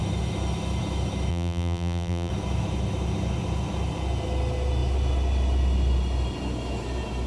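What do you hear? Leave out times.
Daewoo DWD-FT1013 front-loading washing machine running its drum.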